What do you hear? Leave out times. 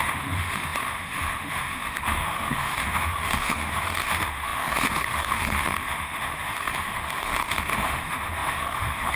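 Water rushing and splashing along the bow of a Carbonology Atom surf ski as it is paddled through small waves, heard close up from a camera on the deck.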